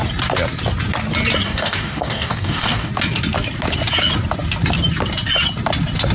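A carriage horse's hooves clip-clopping on a packed dirt track as it pulls the carriage, a string of sharp, uneven hoof strikes over a steady low rumble.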